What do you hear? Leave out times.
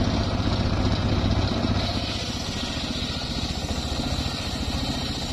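Homemade bench-mounted circular saw running continuously as its large blade rips trembesi (rain tree) planks lengthwise. The cutting noise swells and eases in stretches as the boards are fed through.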